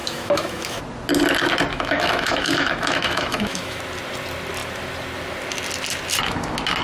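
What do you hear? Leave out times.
Ice cubes clinking and rattling in a glass of iced latte as it is handled and sipped through a straw.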